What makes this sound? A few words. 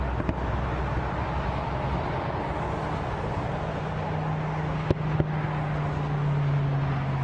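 traffic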